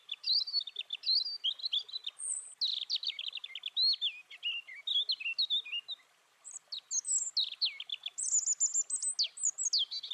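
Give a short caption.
European robin singing.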